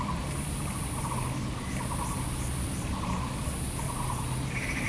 Several kinds of birds sounded, Zoom H2n MS+XY
Sanxia District, New Taipei City, Taiwan, August 2017